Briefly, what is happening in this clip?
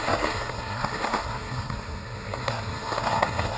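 Breaking wave rushing around a waterproof action camera, with spray and splashes striking the housing and water gurgling over it. The sound changes abruptly a few times.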